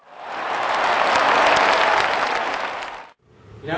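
Applause from a crowd, many quick claps, fading in and then cutting off abruptly after about three seconds.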